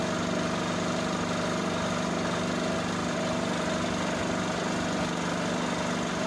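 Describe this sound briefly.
Cine film projector running: a steady mechanical hum and whirr of its motor and fan, unchanging throughout.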